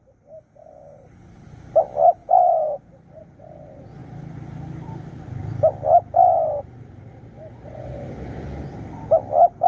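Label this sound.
dove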